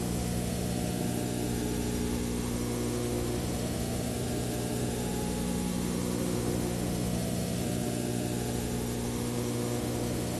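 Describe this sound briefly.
Steady electrical hum with a faint hiss, unchanging throughout, and no live sound.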